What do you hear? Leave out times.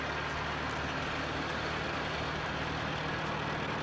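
Allis-Chalmers Model C tractor's four-cylinder engine running steadily as it drives a belly-mounted mower across a lawn, an even, unbroken engine note throughout.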